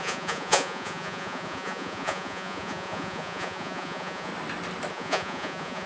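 Small screwdriver clicking and scraping on the screws and the hard plastic base of a basic corded telephone as its back-cover screws are undone. The clicks are irregular, with the sharpest one about half a second in.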